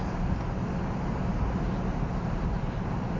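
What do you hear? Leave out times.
1970 Pontiac GTO's V8 engine and tyre noise heard from inside the cabin, cruising at a steady speed: an even, low drone.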